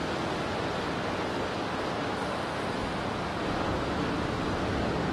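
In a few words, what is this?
ocean waves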